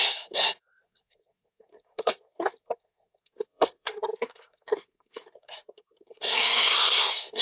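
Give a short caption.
Corded electric drill boring pilot holes into maçaranduba hardwood, running in short bursts with a wavering whine. Before the drilling there are a few light clicks and knocks of tools being handled on the bench. The drilling comes in two groups.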